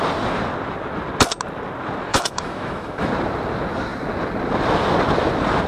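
Wind buffeting the microphone while the camera-wearer moves across an open field. Two sharp bangs, about a second apart, come roughly one and two seconds in and are the loudest sounds.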